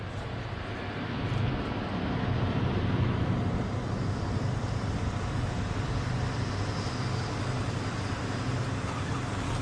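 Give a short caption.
Large diesel engine running steadily.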